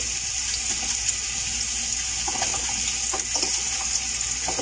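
Olive oil with garlic sizzling steadily in an aluminium pot as chopped onion goes in off a knife, with a few faint ticks.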